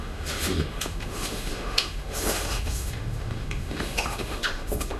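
Two people chewing and eating rice and meat with their hands at close range: chewing with many small mouth clicks, and one sharper click about two seconds in.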